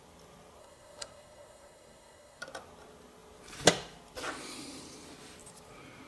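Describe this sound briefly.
Steel tweezers and a hand tool clicking and scraping on the small metal parts of a vintage chronograph watch movement: scattered sharp ticks.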